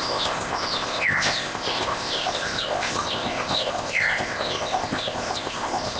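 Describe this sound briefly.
Birds chirping: a steady run of short, high, falling chirps.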